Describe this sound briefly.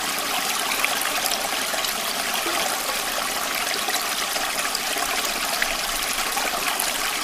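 A small stream flowing: a steady, even rush of running water full of little trickles.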